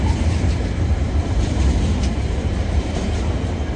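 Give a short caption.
Empty coal hopper wagons of a long freight train rolling past close by: a steady deep rumble with repeated clacks of wheels over rail joints.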